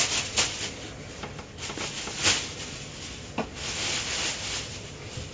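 Handling noise: a series of short rustles and light knocks, with a longer rustle about three and a half seconds in, as a box spring and a plastic trash bag are handled.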